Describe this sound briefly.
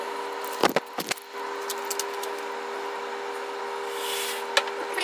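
Long-reach demolition excavator running with a steady hum from its engine and hydraulics.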